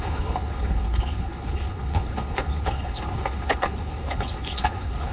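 A few sharp clicks and knocks from kitchen prep with a knife and bowls, most of them bunched a little past the middle, over a low steady hum.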